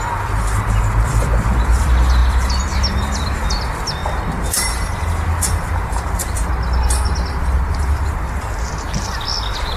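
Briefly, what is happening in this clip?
Outdoor ambience: birds chirping faintly over a steady low rumble.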